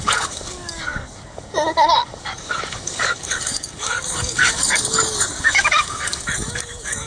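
Two beagles playing and vocalizing, with several short pitched cries a second or so apart, the loudest about one and a half seconds in.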